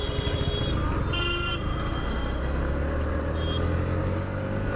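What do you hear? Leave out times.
Yamaha MT-15's 155 cc single-cylinder engine accelerating.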